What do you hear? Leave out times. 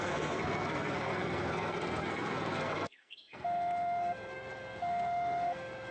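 An engine runs steadily.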